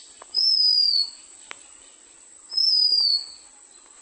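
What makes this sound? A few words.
bird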